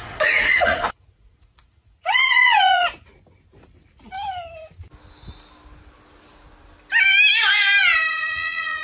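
A domestic cat meowing: a short meow about two seconds in, a faint one about two seconds later, then a long, drawn-out yowl of nearly three seconds. Before the meows, a loud noisy burst lasting under a second.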